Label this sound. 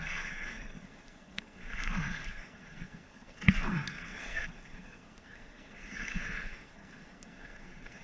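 skis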